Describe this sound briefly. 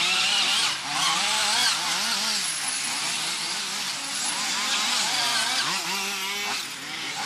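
Several nitro RC off-road buggies' small glow engines revving up and down as the cars race and corner together, their high, buzzing whines overlapping and rising and falling constantly.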